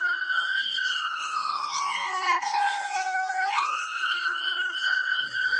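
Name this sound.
fire engine siren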